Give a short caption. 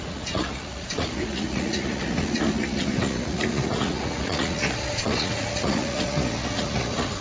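A train passing.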